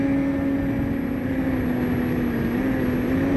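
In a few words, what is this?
RC airplane motor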